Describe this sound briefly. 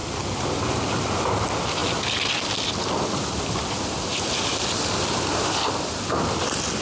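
Chayote vine leaves rustling close by as young leaves and tendrils are picked by hand: a continuous loud rustle with sharper crackles at irregular moments.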